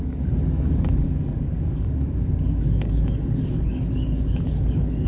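Steady low rumble of a car's engine and tyres heard from inside the moving car. A few faint high chirps come about three and a half to four and a half seconds in.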